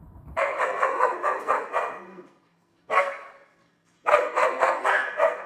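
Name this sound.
dog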